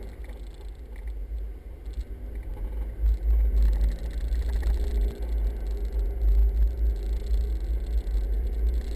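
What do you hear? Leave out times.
4x4 driving over soft sand dunes, heard from inside the cabin: a heavy, continuous low rumble of engine and tyres, with the engine note rising and falling as the driver works the throttle over the dunes.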